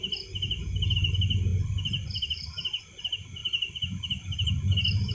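Field crickets chirping steadily, each chirp a quick group of a few pulses, about two chirps a second. A higher-pitched insect joins in now and then, over a low rumble that swells and fades.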